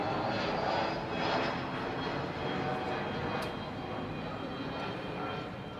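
An aircraft passing over, a steady rushing engine noise with a few high whining tones that slowly fades.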